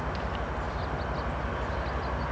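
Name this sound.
passenger train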